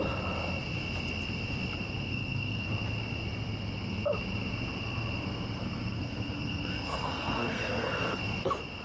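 Steady high-pitched chirring of night insects over a low hum, broken by a brief cough about four seconds in and a sharp click shortly before the end.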